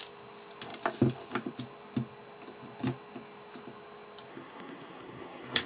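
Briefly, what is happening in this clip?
Mole grips (locking pliers) clicking and knocking against the camera's chassis while gripping and turning a stripped, cross-threaded screw.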